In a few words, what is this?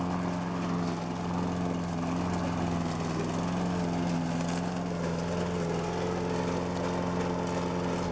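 lawn mower engine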